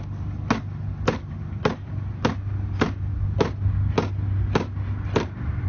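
Hammer striking the closed lid of a white plastic MacBook in about ten sharp blows at a steady pace, a little under two a second.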